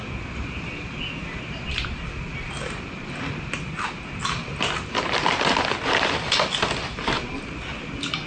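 Crunching and chewing of crisp snack chips close to the microphone. A few scattered crunches build into a dense run about halfway through that lasts a few seconds, over a faint steady high whine.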